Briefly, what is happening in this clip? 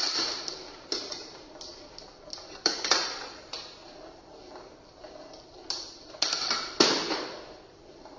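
Glass marbles rolling and clattering through a plastic marble run, clicking against the plastic track, funnels and blocks. The clicks come in rapid, irregular clusters with short lulls between them.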